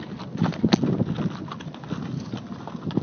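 A horse's hooves stepping about on packed dirt: an irregular scatter of short knocks, with the sharpest one about half a second in.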